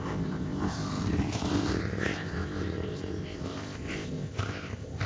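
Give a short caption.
Motocross bike engines revving up and down as riders work the throttle around the dirt track, the nearest bike passing close, with other bikes running further off.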